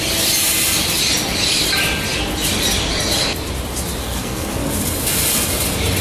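Dry loose offerings rustling and pattering as they are dropped by hand into a brass pot, in several short spells.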